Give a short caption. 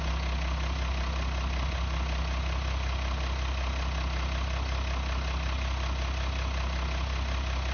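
1994 International DT360 inline-six turbo diesel idling steadily.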